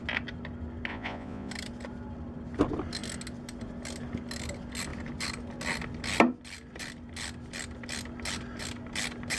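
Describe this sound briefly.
Ratchet wrench with a 10 mm socket clicking as the coil-pack rack bolts are backed out: a few scattered clicks and knocks.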